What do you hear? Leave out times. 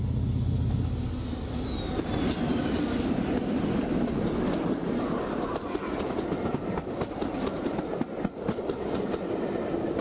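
Diesel-hauled passenger train passing close by.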